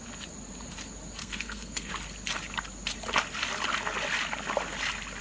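Steady high-pitched insect drone, with scattered small splashes and squelches of water and mud.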